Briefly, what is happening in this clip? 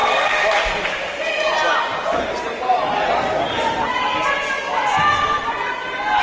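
Background chatter of voices in a gymnasium, with a few bounces of a basketball on the hardwood court as a free throw is set up.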